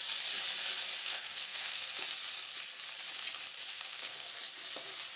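Diced capsicum, onion and carrot sizzling in hot ghee in a metal kadai, a steady frying hiss just after the capsicum goes in, with a couple of faint taps.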